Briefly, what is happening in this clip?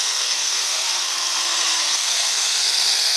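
Intertool DT 2204 electric chainsaw cutting through a log, its motor whine running continuously and wavering in pitch as the chain bites into the wood.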